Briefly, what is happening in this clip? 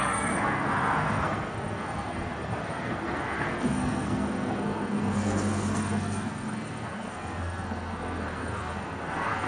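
Highway traffic noise: a steady stream of cars and lorries going by, swelling and fading as vehicles pass.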